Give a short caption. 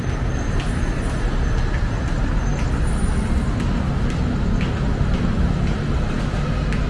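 Steady rumble of busy city road traffic, cars and buses running past.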